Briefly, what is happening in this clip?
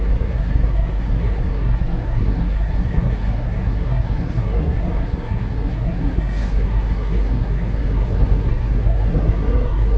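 Metro train running between stations, heard from inside the carriage: a steady low rumble of the train in motion.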